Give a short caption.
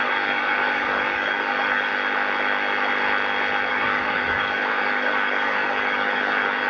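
FLEX FX2271 24-volt cordless reciprocating saw running steadily at constant speed with its blade end held in water, the motor's steady tones over the splash of churned water.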